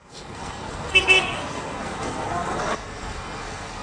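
Outdoor street ambience with a steady background of traffic, and a quick double toot of a vehicle horn about a second in.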